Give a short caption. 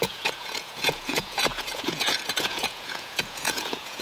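A hand digging tool repeatedly stabbing and chopping into soil.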